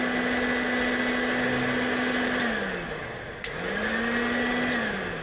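A 2000-watt electric heat gun blowing hot air onto heat-shrink sleeving over motorbike wiring, its fan motor running with a steady whine and rush of air. About two and a half seconds in the fan winds down; after a click it spins back up, then winds down again near the end.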